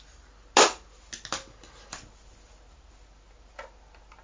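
A sharp hammer blow on a vacuum cleaner motor about a second in, followed by a few lighter knocks as it is struck to separate the motor's housing. Near the end come faint small clicks of metal on the motor's plastic cover.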